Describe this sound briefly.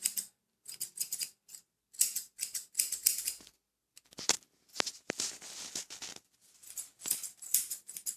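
Steel grooming scissors snipping in quick runs with short pauses between them, trimming and rounding the fur around a schnauzer's paw.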